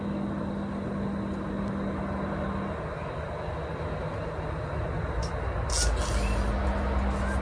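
A road vehicle passing by, a low rumble that builds to its loudest near the end, with a short hiss about five and a half seconds in.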